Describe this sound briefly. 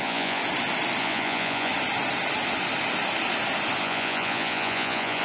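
Small waterfall pouring over rock into a pool.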